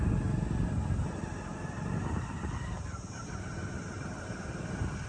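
Motorcycle running along a rough dirt track, its engine and road noise mixed with wind on the microphone, easing a little after about a second and a half.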